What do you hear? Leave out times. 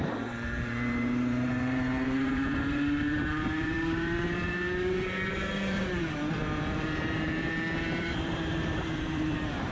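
50cc moped engine running under way, its pitch shifting with the throttle and dipping briefly several times.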